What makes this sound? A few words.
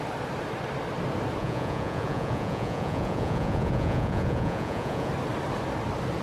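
wind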